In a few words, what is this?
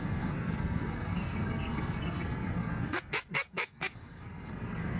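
duck call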